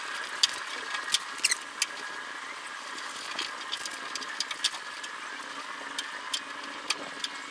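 Rubber hood seal being worked by hand into the channel of a VW Beetle front hood: scattered small clicks and short squeaks of rubber and metal, over a steady faint hum.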